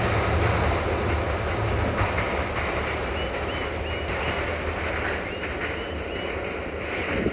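VT624 diesel multiple unit running away down the line, its low engine and wheel rumble fading as it recedes. A few short high chirps come in the middle, and a brief clatter of wheels over rail joints near the end.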